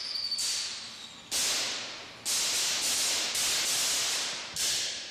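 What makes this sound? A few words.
violin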